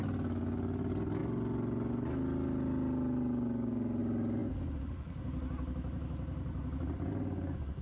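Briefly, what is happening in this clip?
Polaris Sportsman 850 High Lifter ATV engine running under throttle.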